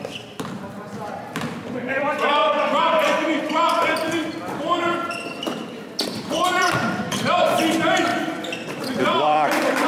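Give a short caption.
Basketball dribbled and bouncing on a hardwood gym floor during play, over indistinct talking and shouting from players and the sideline.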